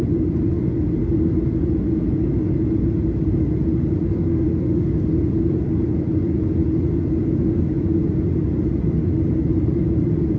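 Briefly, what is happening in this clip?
Steady drone of a Boeing 737-800's CFM56-7B engines and rushing air, heard from inside the cabin during the climb after takeoff, with a steady low hum running through it.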